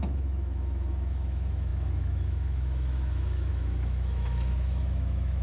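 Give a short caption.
Bobcat S175 skid-steer loader's diesel engine running steadily while the machine works and drives.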